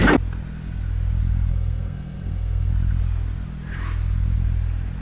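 A low steady hum that swells and fades about every one and a half seconds, with a faint brief sound about three and a half seconds in.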